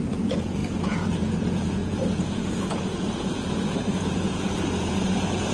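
Water taxi's engine running with a steady low drone, along with the hiss of its propeller churning the water. A few faint knocks, footsteps on the dock, come through.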